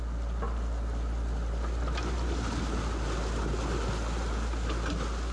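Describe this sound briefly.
Excavator's diesel engine running steadily close by, over the noise of muddy water rushing through a breached beaver dam.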